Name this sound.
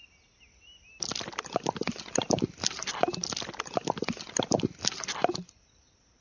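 pouring cement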